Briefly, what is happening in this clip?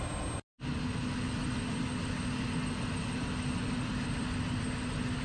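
UH-1Y Venom helicopter's twin turboshaft engines and rotor running on the ground.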